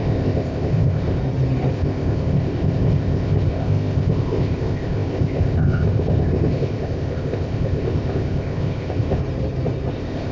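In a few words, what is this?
freight train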